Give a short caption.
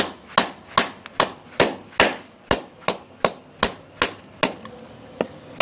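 Batoning: a wooden baton striking the spine of a full-tang stainless steel Jack Pyke bushcraft knife to drive it down through a log.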